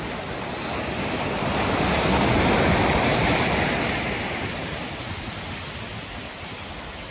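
Ocean waves breaking and washing up a sandy beach at high tide. The surf swells to a peak about two and a half seconds in, then fades as the water spreads and draws back.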